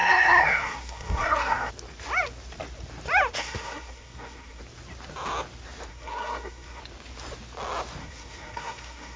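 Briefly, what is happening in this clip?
Newborn puppies whimpering and squealing.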